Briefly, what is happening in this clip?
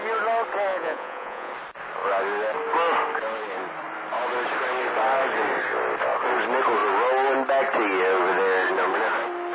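CB radio receiving long-distance skip on channel 28: voices through the receiver's speaker, hard to make out, with steady whistle tones running under them.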